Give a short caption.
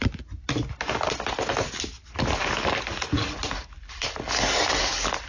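Kraft paper mailer being slit with a box cutter and pulled open: irregular crinkling and tearing of stiff paper with many small scrapes and clicks, in short bursts with brief pauses.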